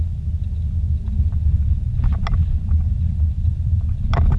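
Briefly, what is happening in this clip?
Vehicle heard from inside the cabin while driving on a rough dirt road: a steady low rumble of engine and tyres, with scattered knocks and rattles as it goes over bumps and stones.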